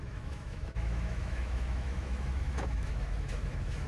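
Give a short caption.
A car on the move.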